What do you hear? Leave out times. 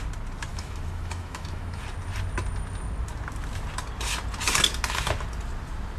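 Irregular sharp clicks and taps of hard plastic as hands work on a Lenovo V330 laptop's bottom case and internal parts.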